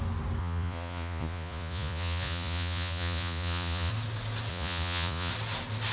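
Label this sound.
deep fryer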